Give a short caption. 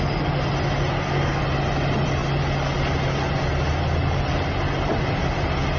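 Heavy truck's diesel engine running steadily with a low, even hum.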